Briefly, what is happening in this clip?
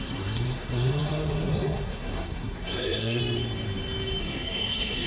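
Road traffic on a wet street: cars, scooters and auto-rickshaws passing close over a steady rumble.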